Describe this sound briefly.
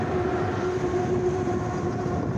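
Heavy truck running at highway speed: a dense engine rumble and road noise.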